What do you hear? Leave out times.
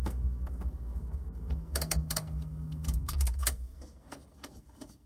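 Mitsubishi Magna VR-X V6 idling through a custom 3-inch exhaust with extractors, a Vibrant resonator and a Magnaflow muffler, a deep steady drone heard from inside the cabin.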